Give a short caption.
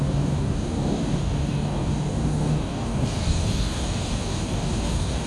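Outdoor ambience.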